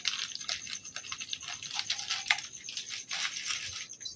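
Salt being sprinkled and rubbed by hand into raw fish pieces in a steel bowl: a run of soft, irregular gritty rustles and crackles.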